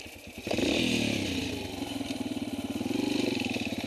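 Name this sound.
engine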